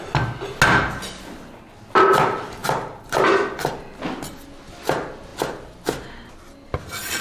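Chinese cleaver chopping ginger on a wooden cutting board: irregular knocks, a few much louder than the rest, ending with a short scrape as the blade scoops up the chopped pieces.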